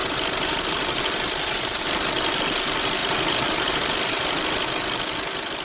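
Steady, even hissing noise from a production-company logo's soundtrack, fading out near the end as the logo fades to black.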